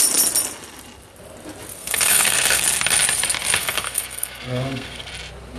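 Pepper grinder being twisted to grind black pepper: rapid gritty clicking in two bursts, one at the start lasting about a second and a half and another from under two seconds in lasting about two seconds.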